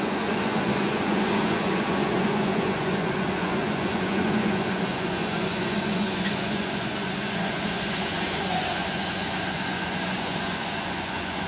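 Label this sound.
diesel locomotive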